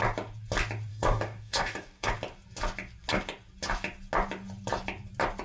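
Footsteps walking at a steady pace of about two steps a second, each step a sharp heel strike followed by a lighter tick, over a low steady hum.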